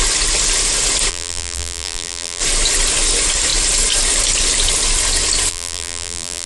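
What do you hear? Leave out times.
Batter-coated Tootsie Rolls deep-frying in hot oil in an electric deep fat fryer: a quiet, steady sizzle with many small pops and crackles.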